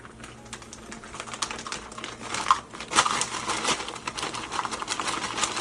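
Plastic bag of light brown sugar crinkling as it is handled, a rapid run of crackles that grows denser and louder about halfway through.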